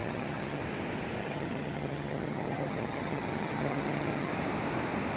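Ocean surf breaking on a sandy beach: a steady rushing noise with no single wave standing out.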